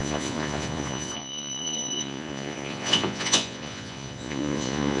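Hurried footsteps onto an Edinburgh tram, then the tram's door warning beep, one high tone about a second long, followed by two sharp clunks as the doors shut. Near the end the tram's traction motors start a steady hum as it moves off.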